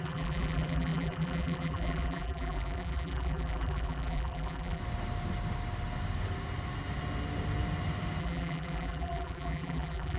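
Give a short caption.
Train running, heard from inside the carriage: a steady rumble with a constant whining tone above it.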